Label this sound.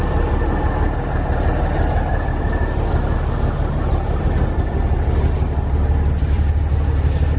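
truck engine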